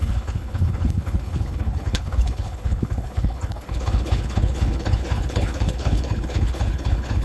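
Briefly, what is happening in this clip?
Tractor engine running at low, steady revs with a rhythmic low throb while it pulls a strawberry transplanter, with a few sharp clicks over it.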